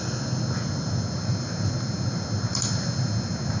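Computer mouse button clicked, heard as two quick sharp ticks close together nearly three seconds in, over faint steady room hiss.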